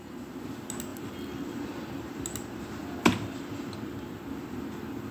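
A few sharp clicks of a computer mouse, one much louder about three seconds in, over a steady low hum.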